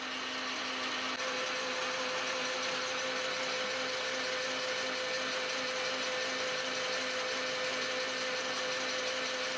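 Metal lathe running with the power feed engaged, its cutting tool taking a chip off a metal part; a steady gear noise, joined about a second in by a second steady tone.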